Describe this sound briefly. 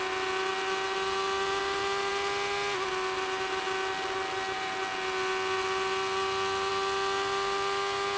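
Formula 1000 race car's 1000 cc motorcycle engine running hard on track.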